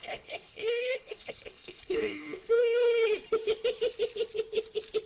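A man laughing hard and uncontrollably, with high-pitched giggles that stretch into one long held note and then break into rapid pulses of laughter, about five a second.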